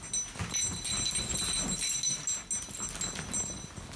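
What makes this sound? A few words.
puppy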